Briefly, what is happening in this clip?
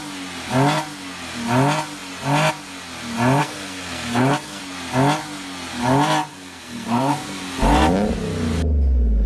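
Hyundai Eon's three-cylinder engine revving through aftermarket headers and an axle-back exhaust.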